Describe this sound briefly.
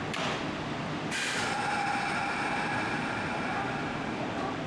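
Kintetsu electric commuter train (1252- and 1026-series) standing at the platform.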